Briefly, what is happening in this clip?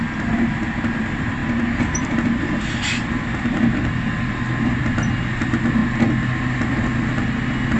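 Electric train running along the track, heard from inside the front car.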